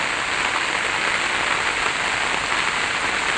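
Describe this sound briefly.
Steady rain falling on trees and grass, a continuous even hiss.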